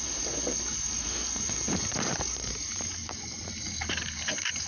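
Insects chirring in a steady, high-pitched drone, with a few faint clicks over it; it cuts off suddenly at the end.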